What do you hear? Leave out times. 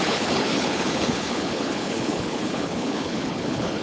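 Freight train of tank wagons rolling past, a steady rumble of wheels on rails with occasional sharp knocks.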